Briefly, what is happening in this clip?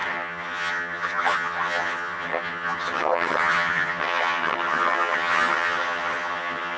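Small harbour waves lapping and sloshing.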